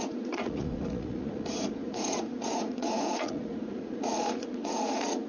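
3,500 lb electric winch on a trailer crane dragging a large log in on its cable: a steady motor hum with repeated short rasping surges, roughly two a second.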